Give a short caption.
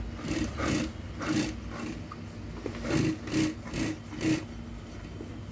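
MADI industrial sewing machine stitching thick soft-top canvas: a steady motor hum, with the needle running in several short bursts of rapid knocking strokes.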